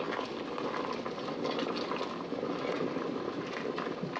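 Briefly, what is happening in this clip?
Pot of cabbage soup bubbling as it heats, stirred with a wooden spoon, with a steady low hiss and scattered small clicks and splashes of liquid.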